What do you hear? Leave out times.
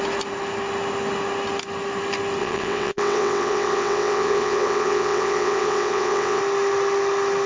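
Small electric blower fan running steadily, a one-pitch whine over a rushing hiss, while a miniature steam locomotive is being fired up. A few sharp clicks and knocks of metal fittings being handled break in here and there.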